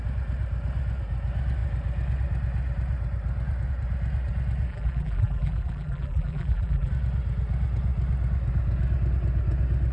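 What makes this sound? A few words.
motorcycle engine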